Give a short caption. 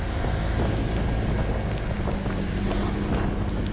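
Honda PCX 125 scooter's single-cylinder engine running at a steady note while riding, with wind buffeting the microphone and tyres hissing on a rain-wet road.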